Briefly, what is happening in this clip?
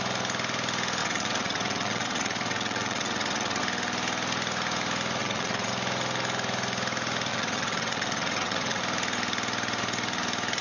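Freshly rebuilt Briggs & Stratton 17.5 HP air-cooled engine running steadily on a riding mower after its first start, its speed shifting slightly now and then. The owner thinks the carburetor is not set properly.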